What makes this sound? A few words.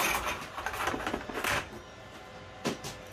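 plywood pieces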